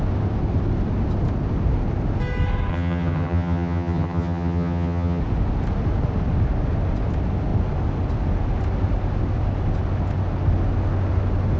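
Steady loud rumble of road and wind noise from a vehicle driving through a road tunnel, with a short horn honk about two and a half seconds in.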